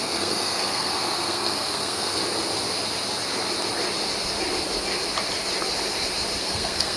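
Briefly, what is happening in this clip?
Steady, high-pitched insect chorus droning without a break.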